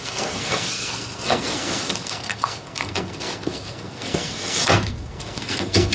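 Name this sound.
sander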